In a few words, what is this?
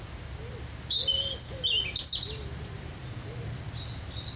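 robin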